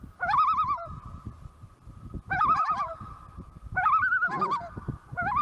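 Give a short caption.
Common loons calling.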